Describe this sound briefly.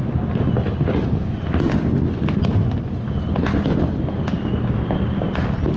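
Many fireworks going off at once: a dense, unbroken run of sharp bangs and crackles over a steady low rumble.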